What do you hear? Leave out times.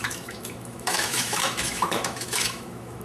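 A metal spoon stirring brine in an aluminium foil pan, clinking and scraping against the foil with small wet splashes.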